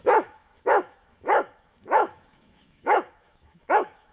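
Beauceron barking: a steady run of six short barks, about one every two-thirds of a second, each dropping in pitch.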